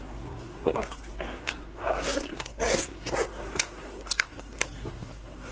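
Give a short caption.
Close-miked chewing and biting of braised pork in a sticky dark sauce, with many short wet clicks and several sharper, louder bites scattered through.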